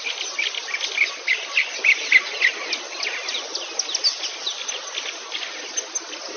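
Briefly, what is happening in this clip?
Birds chirping and trilling in irregular bursts over a steady background.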